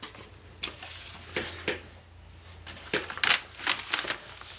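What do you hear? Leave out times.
A sheet of printer paper being handled and folded, rustling and crinkling in short irregular crackles.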